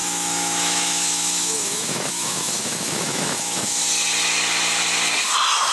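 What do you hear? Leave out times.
Compressed air from an air blow gun blasting at close range, a loud steady rushing hiss.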